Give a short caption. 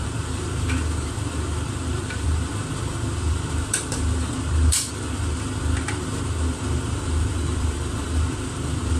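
A pot boiling uncovered on an induction hob, with a steady hum of several tones. After a cut there is a low rumble with scattered clicks and taps as the pressure cooker's lid handle is fitted and locked.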